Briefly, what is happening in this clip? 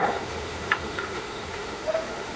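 A quick cluster of about five sharp metal clicks and knocks from small metal parts being handled and fitted together by hand during reassembly, over a steady background hiss.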